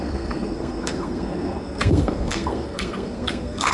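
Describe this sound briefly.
Close-miked chewing and wet mouth sounds of someone eating chicken heart, liver and gizzard curry with rice by hand: irregular smacks and squishy clicks.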